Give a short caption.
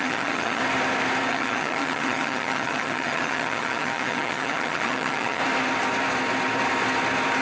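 Milling machine running with a steady mechanical hum.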